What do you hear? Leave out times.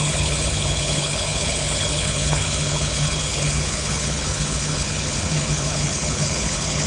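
HO-scale brass PFM three-truck Climax model locomotive running slowly along the track: a steady hum from its motor and gearing.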